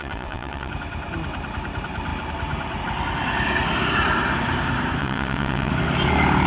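Motorcycle engine running while riding on a wet road, under a steady rush of wind and road noise; the engine grows louder from about three and a half seconds in.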